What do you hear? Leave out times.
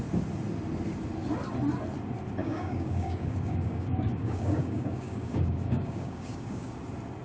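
Interior running noise of a Tobu 500 series Revaty electric train, heard from inside the passenger car: a steady low rumble from the wheels and rails.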